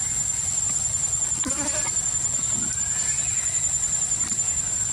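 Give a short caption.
Steady high-pitched insect drone, held unbroken, over a low rumble of background noise.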